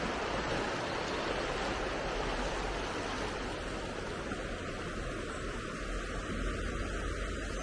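A shallow, rocky river rushing past, a steady even hiss of flowing water.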